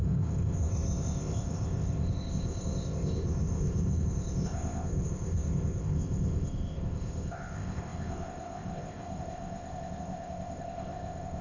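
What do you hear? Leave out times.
NJ Transit bilevel commuter coaches rolling slowly past and braking to a stop, a steady low rumble with scattered high-pitched squeals from wheels and brakes.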